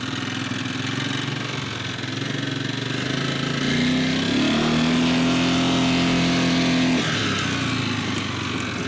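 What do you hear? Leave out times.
Side-by-side utility vehicle's engine running while driving.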